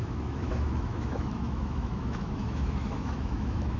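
Steady outdoor background rumble, deep and even, picked up by a handheld camera's microphone while walking, with a few faint ticks.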